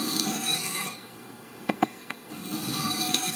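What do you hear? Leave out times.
Freehand sharpening strokes of a CPM M4 steel knife blade across a wet 1200-grit DMT diamond plate.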